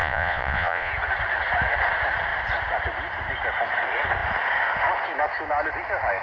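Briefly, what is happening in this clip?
A shortwave AM broadcast of Radio DARC on 6070 kHz: a voice coming through the small speaker of a Kenwood TH-D74 handheld receiver fed by a tuned ferrite rod antenna. The sound is narrow and radio-like, with dips drifting slowly through the higher tones.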